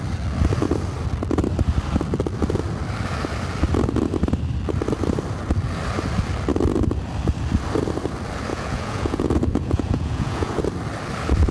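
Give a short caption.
Fireworks display in a dense barrage.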